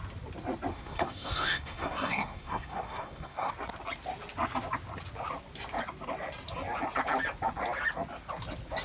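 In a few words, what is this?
pig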